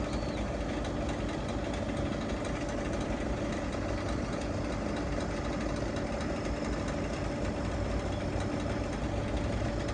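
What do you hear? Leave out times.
Steady machine drone with a low rumble under it and two steady hum tones.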